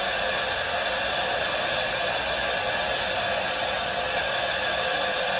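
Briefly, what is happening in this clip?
Steady rushing hiss of water flowing through a fire sprinkler pipe from an opened valve, simulating a broken sprinkler head so the water-flow switch trips after its timer delay.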